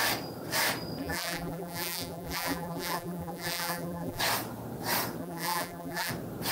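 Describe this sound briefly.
A grooming brush stroking through a Jindo dog's thick coat.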